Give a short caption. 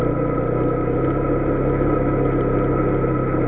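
Polaris Sportsman 570 Touring ATV's single-cylinder engine running at a steady speed while the quad cruises along a dirt road, a constant drone with no change in revs.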